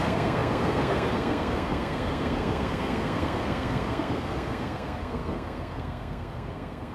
Sec., Dongmen Rd., East Dist., Tainan City - Train traveling through
Next to the railway, Traffic sound, Train traveling through
Zoom H2n MS+XY